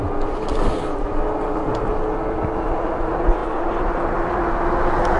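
Wind rushing over the microphone of a moving e-bike, with the steady whine of the bike's electric hub motor running under it.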